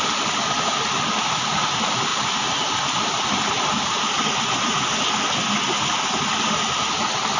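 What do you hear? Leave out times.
A stream running steadily over rocks, an even rush of water.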